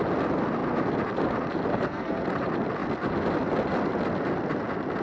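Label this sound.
wind noise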